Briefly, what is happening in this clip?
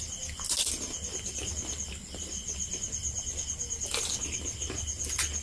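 Crisp fried puri shells cracking as they are poked open with the fingers and bitten: a few short sharp crunches.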